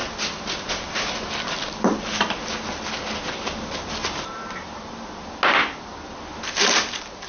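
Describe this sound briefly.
Kitchen tap running onto a raw pigeon as it is rinsed by hand in the sink, water splashing on the bird and hands.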